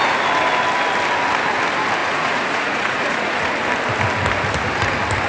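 Large concert audience applauding, a dense steady clapping that eases slightly as it goes on.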